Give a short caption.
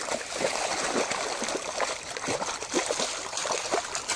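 A fish splashing and thrashing at the water surface beside an inflatable boat.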